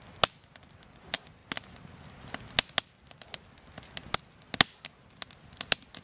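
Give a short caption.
Campfire of split, dry firewood crackling and popping.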